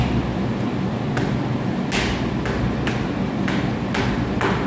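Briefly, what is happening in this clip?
Phoenix-eye fist (single extended index knuckle) striking the round pads of a wall-mounted Chu Gar striking target, pads cut from shoe heels.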